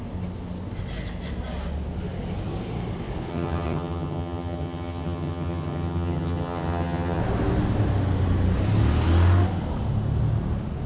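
Street traffic: a motor vehicle's engine rumble builds over several seconds to its loudest about nine and a half seconds in, then drops off suddenly, over a steady background of city street noise.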